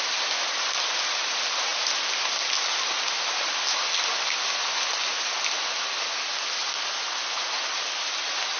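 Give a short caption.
Light rain falling steadily: a continuous even hiss with many small, separate drop taps scattered through it.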